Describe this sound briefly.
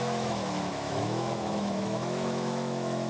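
Mud-bog pickup truck's engine revving hard as it churns through a deep mud pit, its pitch swinging up and down in repeated surges as the throttle is worked, over a loud rushing noise.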